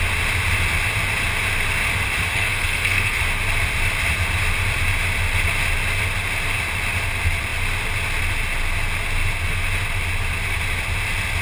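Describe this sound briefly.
Steady wind and road noise picked up by a hood-mounted GoPro on a moving car, with a low rumble under a hissing rush.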